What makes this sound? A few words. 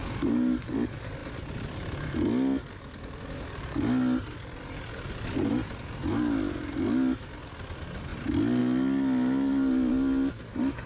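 engine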